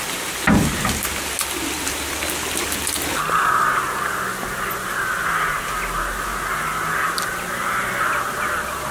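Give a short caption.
A spatula stirring and scraping filling in a pan.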